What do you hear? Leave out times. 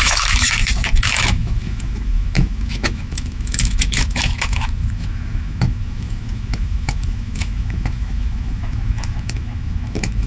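Plastic film wrapper of an L.O.L. Surprise! ball being peeled and pulled off by hand, with crinkling and tearing.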